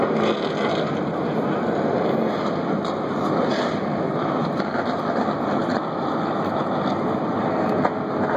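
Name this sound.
race car engines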